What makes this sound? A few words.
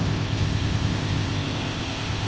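bus engine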